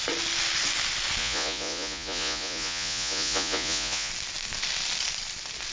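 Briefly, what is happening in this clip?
Venison steaks sizzling loudly as they sear on a hot griddle plate over a wood fire.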